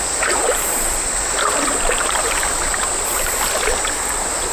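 Feet wading and sloshing through shallow creek water, short irregular splashes, over a steady high insect drone.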